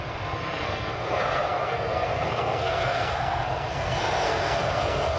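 Airliner engine noise, loud and steady, growing louder about a second in and holding.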